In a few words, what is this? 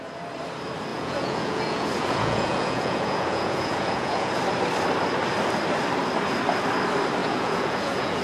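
SUV engine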